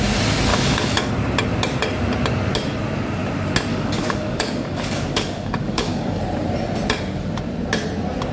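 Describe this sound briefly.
A hammer tapping a steel bearing driver rod to drive a new ball bearing into the aluminium final-drive gear case of a Yamaha X-Ride scooter.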